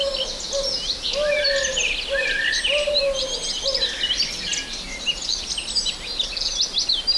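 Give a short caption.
Songbirds singing and calling: a chorus of high chirps and whistles.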